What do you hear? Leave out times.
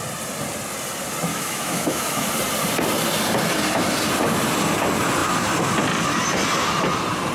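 Urie S15 4-6-0 steam locomotive No. 506 coming in with steam hissing.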